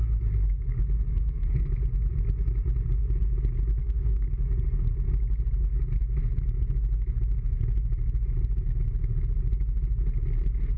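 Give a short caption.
Engine of a small vehicle running at a steady cruise, with heavy wind rumble on a front-mounted camera microphone as it drives.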